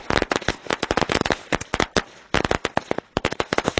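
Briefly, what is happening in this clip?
A 1000-shot firecracker string (a "1000 wala" ladi) going off as it burns along the ground: a rapid, unbroken rattle of small bangs.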